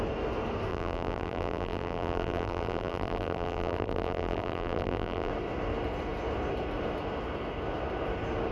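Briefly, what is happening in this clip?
Cabin sound of a 2021 Gillig Low Floor transit bus running: a steady drone from its Cummins L9 diesel and Voith D864.6 automatic transmission, with a steady whine held at one pitch over the rumble.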